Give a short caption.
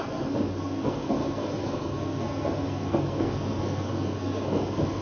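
Interior running noise of a Vivarail Class 230 diesel-electric train on the move: a steady hum from its underfloor diesel engine-generator sets over the rumble of wheels on rail, with scattered clicks and knocks.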